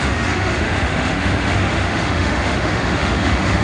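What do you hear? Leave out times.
Freight cars of a long BNSF manifest train rolling past.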